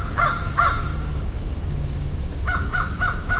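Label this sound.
animal call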